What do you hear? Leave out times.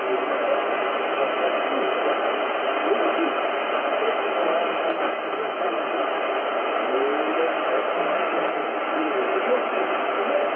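Weak shortwave broadcast from Rádio Clube do Pará on 4885 kHz, played through an Icom IC-R71E communications receiver in upper sideband: a faint voice under steady hiss and static, with all treble cut off sharply by the receiver's narrow filter.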